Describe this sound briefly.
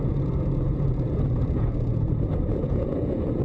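Car engine and heavy rumble heard from inside a car as it ploughs off the road through deep snow.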